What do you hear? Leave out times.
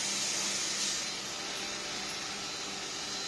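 Plastic injection moulding machine running: a steady mechanical hum.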